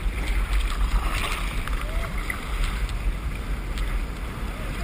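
Choppy sea water lapping and splashing around a small craft riding low on the surface, with scattered small splashes over a steady low rumble.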